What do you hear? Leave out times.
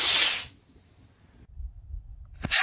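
Quest Q-Jet D16-4 composite model rocket motor (Black Max black-smoke propellant) firing at lift-off.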